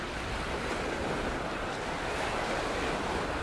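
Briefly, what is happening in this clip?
Mediterranean surf washing onto a sandy beach.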